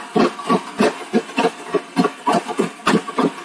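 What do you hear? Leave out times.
Slush Puppie home slushie machine running, its motor-driven blade shaving ice in the jug.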